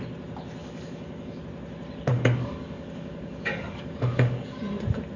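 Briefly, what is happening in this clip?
A silicone spatula knocking and scraping against a plastic mixing bowl and a metal cake tin as chocolate cake batter is scraped out.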